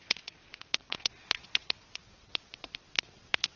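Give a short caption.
Small fire of split green western red cedar burning and crackling.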